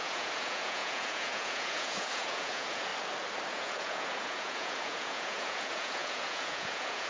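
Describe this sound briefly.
Small waves breaking and washing up a sandy shore: a steady hiss of surf.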